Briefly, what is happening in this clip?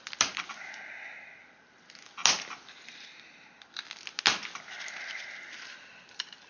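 Pressure flaking the edge of a stone disc biface with a pointed hand-held flaker.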